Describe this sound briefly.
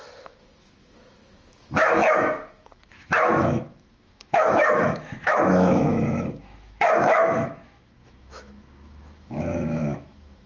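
German Shepherd puppy barking in short bursts and clusters, with quiet pauses between.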